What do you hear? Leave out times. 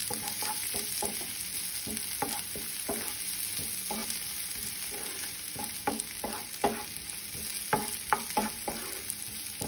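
Sliced garlic and shallots sizzling steadily in hot oil, stirred with a wooden spatula.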